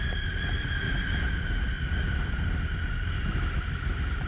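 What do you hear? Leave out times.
Triumph three-cylinder motorcycle engine running at low road speed, heard from the rider's camera with a steady low rumble.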